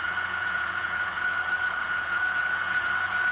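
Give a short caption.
Tractor engine running steadily at road speed, with a steady high-pitched whine over it.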